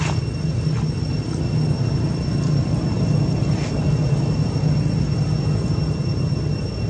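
Steady low mechanical rumble with a thin, high, steady whine above it and a couple of faint clicks.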